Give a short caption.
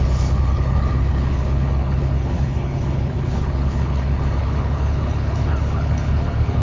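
Volvo B7TL double-decker bus's six-cylinder diesel engine running under way, heard from inside the passenger saloon: a steady low drone whose note shifts a few times, with faint whines that rise slowly in pitch as the bus gathers speed.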